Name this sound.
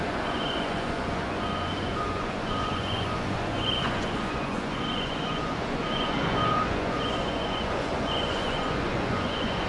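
jet engine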